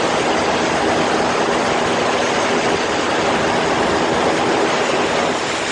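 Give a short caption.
Quicksilver ultralight's engine running steadily in flight, with air rushing over the microphone in the open cockpit.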